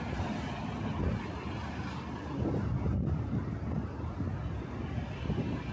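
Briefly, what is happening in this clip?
Busy city road traffic.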